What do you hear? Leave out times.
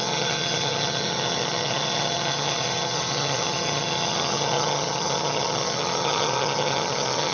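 Electric stone-cutting saw running steadily, its water-cooled cutting disc grinding through a hand-fed stone, with a steady motor hum under the cutting noise.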